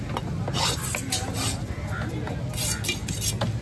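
Broad fish-cutting knife scraping scales off a fish on a wooden chopping block: a run of short rasping strokes with sharp clicks of the blade against the wood.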